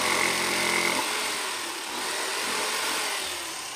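Corded jigsaw cutting through a wooden board. Its steady motor sound changes about a second in, with a wavering pitch that falls, and fades toward the end as the cut finishes and the saw is lowered.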